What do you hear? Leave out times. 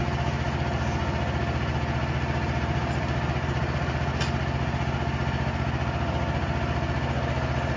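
Small two-stroke chainsaw running and cutting into a log.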